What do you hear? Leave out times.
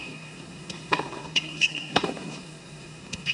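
Tennis rally on a hard court.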